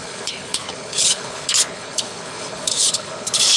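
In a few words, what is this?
ladle stirring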